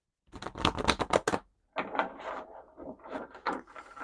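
A deck of oracle cards being shuffled by hand: a quick, dense run of card clicks and slaps starting about half a second in, then a looser stretch of shuffling with scattered clicks.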